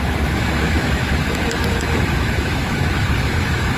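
Power sliding doors of a 2017 Chrysler Pacifica opening by key fob: a faint motor whir with a few light clicks about one and a half seconds in, over a steady low rumble.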